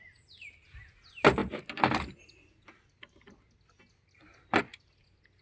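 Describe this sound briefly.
Scattered clicks and knocks of hands and metal hardware on a pickup's bed-rail track.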